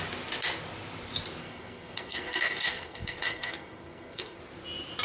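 Ice cubes clacking against a plastic spoon and a plastic bowl as they are scooped up and dropped into a glass of milkshake: a quick, uneven run of sharp clicks and knocks.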